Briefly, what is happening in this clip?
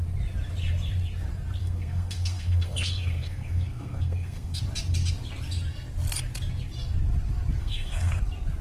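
Birds chirping in short high calls several times, over a low steady hum.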